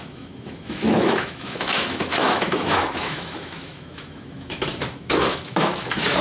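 A knife slitting the packing tape on a large cardboard box, then the cardboard flaps being pulled open. Scraping, crackling strokes in the first half, and a few sharper knocks and rustles near the end.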